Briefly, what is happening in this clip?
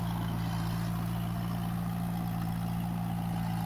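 Massey Ferguson 185 tractor's four-cylinder diesel engine running steadily while working a rice paddy.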